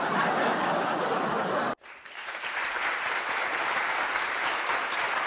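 Applause: a dense patter of many hands clapping. It is split by a sudden cut about one and a half seconds in and resumes at once.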